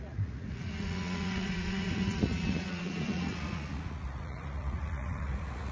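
A vehicle engine running with a steady hum for a few seconds over outdoor street noise, with indistinct voices.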